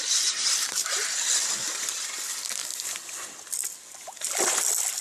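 Water splashing and sloshing as a hooked fish thrashes in the shallows at the bank while it is landed, with a sharp click about a second in and a louder splashing flurry near the end.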